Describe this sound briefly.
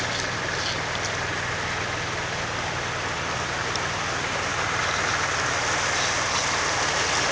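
A creek running over stones, a steady rushing of water.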